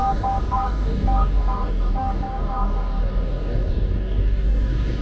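Steady low outdoor street rumble, with a run of short, high beeps, each several notes sounded together, some clipped and some held, that stops about two and a half seconds in.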